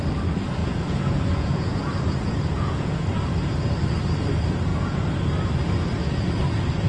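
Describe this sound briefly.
Kurobe Gorge Railway narrow-gauge electric locomotive and its trolley cars approaching on the track, a low rumble that grows slowly louder as the train comes closer.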